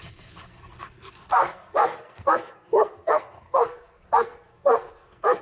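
German shepherd search-and-rescue dog barking repeatedly, about two barks a second, about ten in all, starting about one and a half seconds in: the bark alert given on finding a person lying hidden.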